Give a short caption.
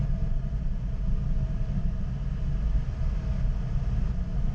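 Steady rush of airflow in the cockpit of an ASK 21 two-seat glider in unpowered flight, heavy in the low end, with a faint steady tone above it.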